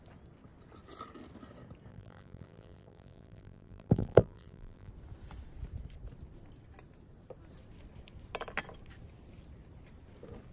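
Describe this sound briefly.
Hand work with dough and kitchenware.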